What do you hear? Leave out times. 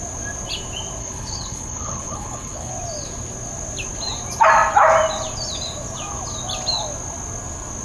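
Neighbourhood dogs barking intermittently.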